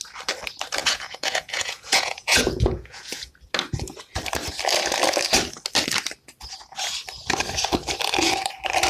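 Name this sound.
toy packaging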